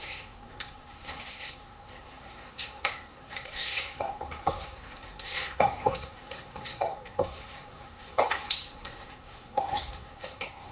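Pestle pounding garlic, lemon, chili and tomato in a mortar, with a spoon clinking against it: irregular knocks and clinks, one or two a second.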